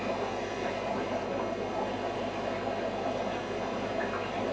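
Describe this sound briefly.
Steady rushing noise with a faint low hum, typical of aquarium equipment such as a filter or air pump running.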